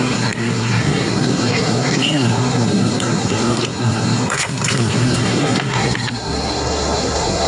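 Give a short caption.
Insects singing steadily in several high pitches at once.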